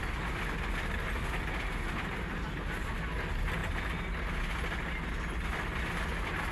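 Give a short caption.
Steady low rumble of road and engine noise inside the cabin of a moving road vehicle travelling at speed.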